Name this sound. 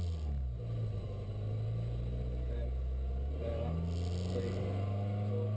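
car engine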